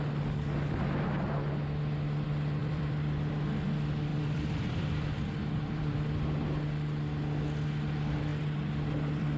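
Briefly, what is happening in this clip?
20 hp Evinrude two-stroke outboard motor pushing a small hydroplane: it runs steadily.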